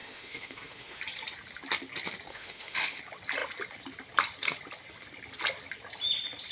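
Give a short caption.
Water splashing and dripping as a hoop net is lifted out of a muddy pond and handled, with scattered sudden splashes and knocks.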